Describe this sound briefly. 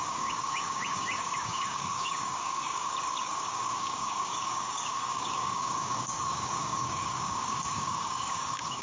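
Periodical cicadas chorusing: a steady, even drone that does not change.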